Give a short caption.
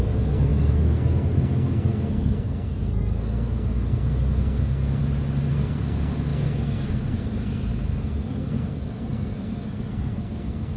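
Heavy truck's diesel engine heard from inside the cab, running steadily.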